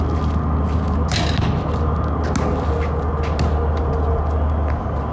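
Basketball bouncing on an asphalt driveway and smacking into players' hands: four sharp thumps, two close together about a second in, then two more about a second apart.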